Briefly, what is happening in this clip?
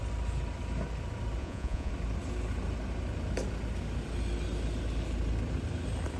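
Birds chirping over a faint background.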